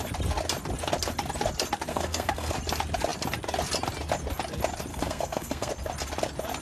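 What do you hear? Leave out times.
Hooves of a pair of harnessed draft horses clip-clopping on an asphalt road as they pull a carriage: a rapid, irregular run of hoof strikes over a steady low rumble.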